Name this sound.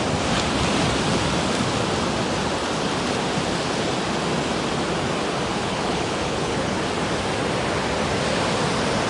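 ocean waves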